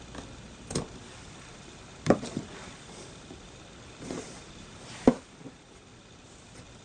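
A few sharp clicks and knocks with soft rustling: scissors snipping pom-pom ribbon trim and hands handling the trim inside a hard-shelled train case.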